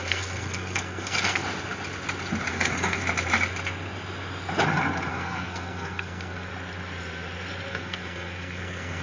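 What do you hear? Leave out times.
Komatsu crawler excavator's diesel engine running at a steady drone, while bucketloads of soil and stones crash and rattle into a dump truck's bed several times.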